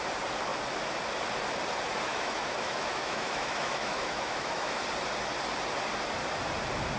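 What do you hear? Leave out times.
Steady rain falling on a wet street, grass and paving: an even hiss with no breaks.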